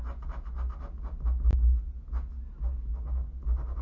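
Pen scribbling quick back-and-forth hatching strokes on paper, shading in a diagram, with one sharper tap about one and a half seconds in.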